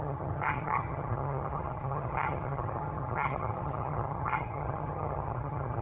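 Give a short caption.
A dog barking repeatedly: short single barks at irregular intervals, some in quick pairs, over a steady low rumble.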